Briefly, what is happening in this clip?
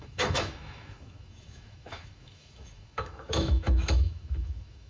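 Metal parts of a manual valve seat cutter clicking and knocking as they are fitted together on the cylinder head.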